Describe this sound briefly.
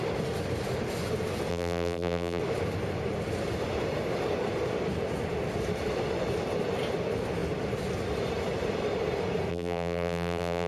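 Container freight wagons rolling past close by: a steady rumble of steel wheels on rail with light clicking over the rail joints.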